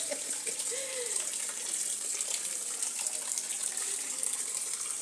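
Thin stream of cachaça falling steadily from a wooden barrel's spout into a basin, a continuous splashing trickle.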